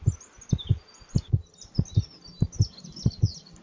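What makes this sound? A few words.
birds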